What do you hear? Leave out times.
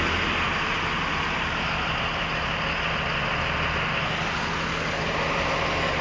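Mercedes-Benz coach's diesel engine idling steadily: a constant low hum with an even hiss over it.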